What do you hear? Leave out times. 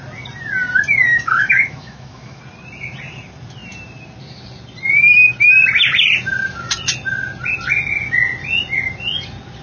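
White-rumped shama (murai batu) singing: loud, varied whistled phrases that glide up and down, broken by short pauses.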